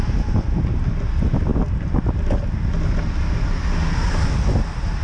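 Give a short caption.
Wind buffeting the microphone of a camera on a moving cargo bike, a steady heavy rumble, with scattered small knocks as it rolls along a wet, slushy road.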